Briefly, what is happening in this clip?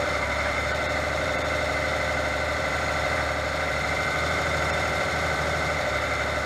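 Fiatagri 100.90 tractor's diesel engine running steadily at moderate revs.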